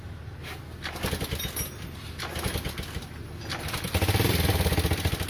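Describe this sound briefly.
Small horizontal single-cylinder step-through motorcycle engine running on butane gas fed from a camping-gas canister, ticking over with a rapid low beat.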